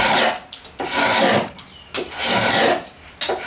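Drawknife pulled through a wooden chair seat in slicing, skewed cuts: four rasping strokes, about one a second, each peeling off a shaving.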